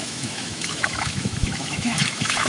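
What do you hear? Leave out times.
Muddy water splashing and sloshing as a plastic basket is dipped and worked through a shallow mud pool, with scattered small splashes and clicks.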